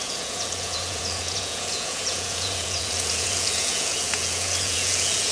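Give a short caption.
Diced potatoes frying in hot oil in a pan on a gas camping stove, a steady sizzle, with birds chirping throughout.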